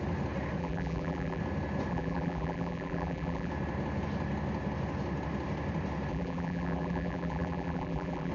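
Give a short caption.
Cummins ISL9 diesel engine of a NABI 40-SFW transit bus, heard from inside the bus cabin, running steadily with its pitch holding level and a thin steady whine over the hum.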